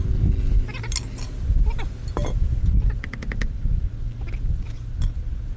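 Scattered knocks and scuffs of work on a stone door post: a spirit level set against the stone and boots shifting on loose soil. About three seconds in comes a short, rapid chattering call.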